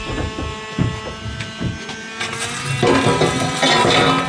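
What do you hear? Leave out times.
A small electric motor whining steadily, one tone slowly rising in pitch.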